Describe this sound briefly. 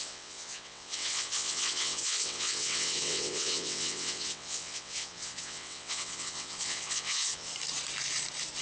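Newspaper being crumpled and twigs handled and snapped while they are packed into a small stainless steel wood-burning camp stove: a steady crinkling rustle broken by several sharp snaps.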